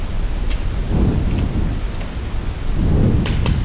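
A few faint computer keyboard keystrokes, single sharp clicks spread out, over a steady low hiss and rumble with two soft low rushes of noise, about a second in and about three seconds in.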